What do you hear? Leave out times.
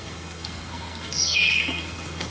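Besan-coated naan deep-frying in hot oil in a steel wok: a steady sizzle with small crackles.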